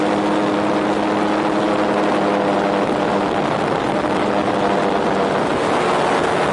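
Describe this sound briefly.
Rotax 914 turbocharged four-cylinder engine and pusher propeller of a Tandem Dominator gyroplane running steadily in flight, its pitch shifting slightly now and then, with wind rushing past the open cockpit.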